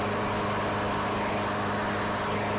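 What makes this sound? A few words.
lawnmower engine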